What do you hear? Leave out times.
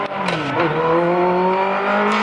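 Race car engine of a red vintage-style coupe on an autocross course, driven hard. The revs rise and fall repeatedly as it accelerates and lifts between cones.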